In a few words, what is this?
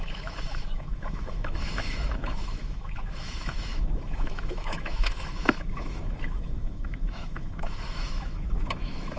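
water splashing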